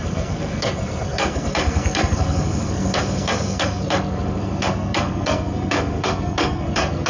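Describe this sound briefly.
A series of sharp knocks over a steady low hum.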